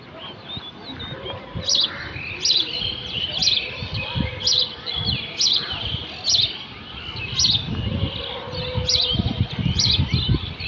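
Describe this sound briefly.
A small bird chirping over and over.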